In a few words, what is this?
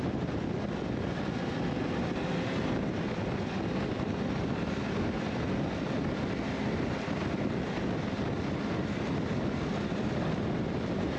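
wind noise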